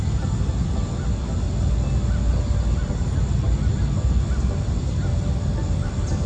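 Outdoor ambience: a steady low rumble, with a bird's faint short chirps repeating every half second or so.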